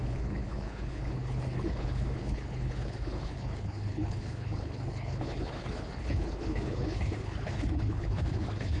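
Water splashing and lapping over a steady low hum, with a few louder splashes near the end.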